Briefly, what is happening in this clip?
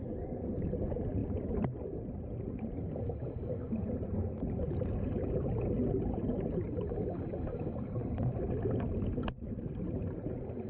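Underwater sound of scuba divers breathing through their regulators: a steady rumbling gurgle of exhaled bubbles.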